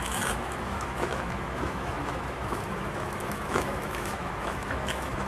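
Crisp fried dal vada (parippu vada) being bitten into and chewed: a sharp crunch under half a second in, then a few scattered small crunches, over a steady low background hum.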